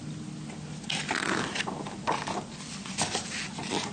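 Paper pages of a picture book being handled and turned: a tap about a second in, a short papery swish just after, then a few light taps and rustles.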